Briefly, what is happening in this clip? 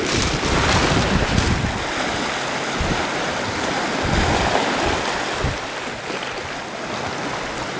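Small sea waves washing onto a pebble beach and splashing over rocks.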